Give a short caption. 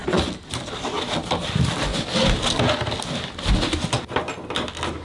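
Clear plastic wrapping on a boxed glass aquarium rustling and crinkling as it is pulled at by hand, with irregular clicks and brief squeaks from the foam packing inserts rubbing.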